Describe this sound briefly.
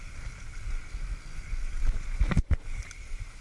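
Mountain bike rolling fast down a dirt singletrack, heard from a camera on the rider: wind buffeting the microphone and a steady rumble of tyres on dirt, with the bike rattling over the trail.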